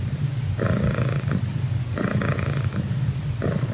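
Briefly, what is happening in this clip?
Domestic cat purring.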